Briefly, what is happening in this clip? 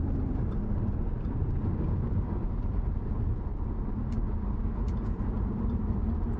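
Steady engine drone and tyre and road rumble inside a car's cabin while driving along a highway, here climbing a steep grade.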